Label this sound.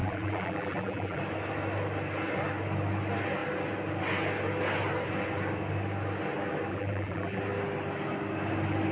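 roaster machine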